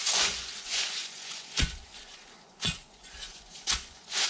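Steel T-post being twisted and forced into rooty, rocky ground by hand: soft scraping and rustling, with three sharp knocks about a second apart near the middle.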